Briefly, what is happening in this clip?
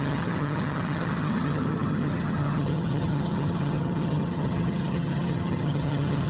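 P-47 Thunderbolt's Pratt & Whitney R-2800 radial engine running steadily on the ground with its propeller turning.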